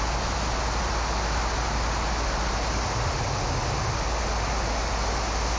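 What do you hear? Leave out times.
Steady roar of airflow and the Maule M5-180C's engine and propeller in flight, heard through a camera mounted outside on the wing. Wind buffets the microphone in low rumbling gusts that come and go.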